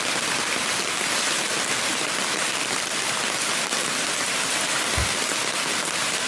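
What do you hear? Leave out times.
Steady heavy rain pattering on a camp tarp, with many fine individual drips.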